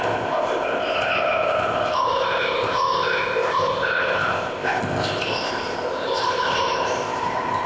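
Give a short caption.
Basketball game in a large gym: a ball dribbled on the hardwood court with short knocks, under the steady chatter of spectators.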